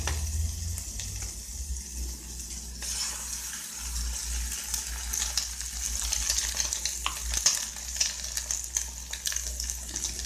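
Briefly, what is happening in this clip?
Sliced calabresa sausage and bacon sizzling in a saucepan in their own fat, with an egg frying among them.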